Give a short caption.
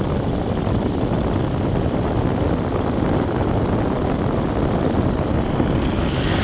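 Steady rush and whir of propellers in flight, with no clear engine note.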